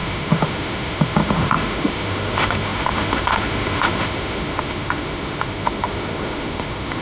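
Light handling noise: scattered small clicks and taps over a quiet room, with one sharper click a little under two seconds in and a small cluster of ticks around three to four seconds in.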